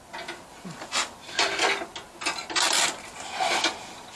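Metal clinking and scraping as a gas water heater's burner assembly, with its copper thermocouple and gas tubes, is handled. It comes as a string of short rattles, the loudest clatter about three seconds in.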